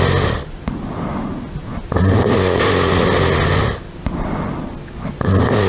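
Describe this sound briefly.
A person snoring.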